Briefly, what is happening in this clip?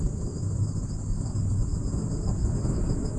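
Steady low rumble inside a moving cable car gondola as it runs along its cables, with a steady high-pitched hiss above it and a few faint ticks.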